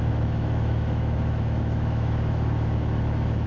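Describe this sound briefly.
A single-engine light airplane's piston engine and propeller drone steadily in flight, heard from inside the cabin.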